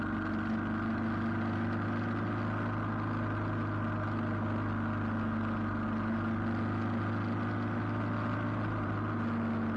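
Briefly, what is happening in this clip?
Motorcycle engine pulling away from a stop and accelerating through the gears.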